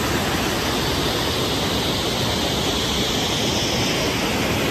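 Steady rushing outdoor noise with no pitch or rhythm, constant in level.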